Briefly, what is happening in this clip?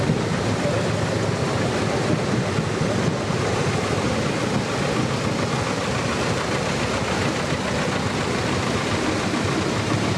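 Engines of several vintage tractors, among them a Lanz Bulldog, running steadily as the tractors drive past one after another.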